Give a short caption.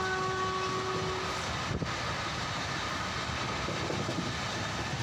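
Express train running along the track with rumble and wheel clatter.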